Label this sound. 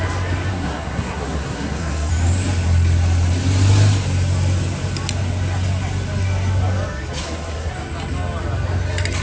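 engine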